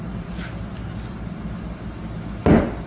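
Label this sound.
spatula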